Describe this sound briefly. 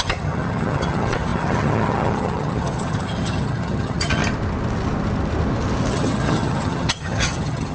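Egg mixture frying on a flat-top griddle inside a metal mold, a steady sizzle.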